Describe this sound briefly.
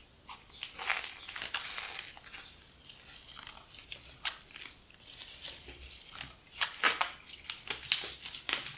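Dried flower and grass stems rustling and crackling as they are handled and gathered into a bouquet, in irregular crinkles and snaps.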